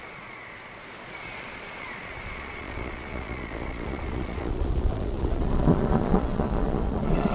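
Thunderstorm: rain hiss with a low rumble of thunder that builds from about two and a half seconds in, loudest near the end.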